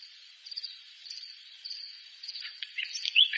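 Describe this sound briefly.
Common nightingale singing.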